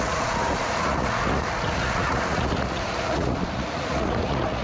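A truck driving at road speed, heard from inside the cab: steady engine and road noise with wind buffeting the microphone.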